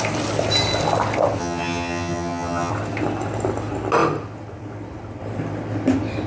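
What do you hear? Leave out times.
Hot water and boiled peanuts pour from a stainless steel pot into a basin in a sink.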